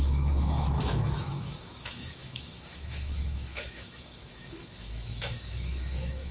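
Kitchen knife cutting into the edge of a roasted nopal pad on a wooden cutting board: faint scattered clicks, a few sharper ones, over low dull rumbles.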